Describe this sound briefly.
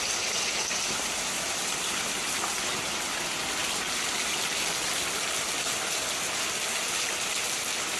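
Steady rushing of flowing water.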